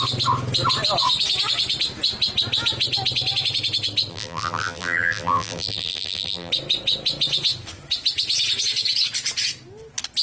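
White-rumped shama singing: a fast, high trill of rapidly repeated notes broken by short pauses, with a few lower whistled notes about five seconds in.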